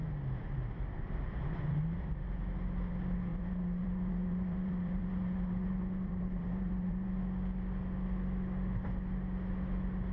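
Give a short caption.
1965 Ford Mustang GT350R's V8 engine running at freeway speed, with road and wind noise.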